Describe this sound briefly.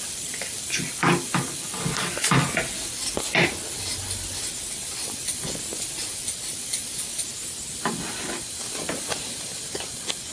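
Hands working tulle fabric into a tutu on a stuffed toy: scattered light clicks, taps and rustles.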